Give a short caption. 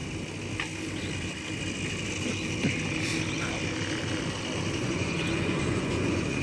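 Knife carving a small painted wooden fridge magnet by hand, with occasional small clicks and scrapes, over faint distant voices and a steady low hum.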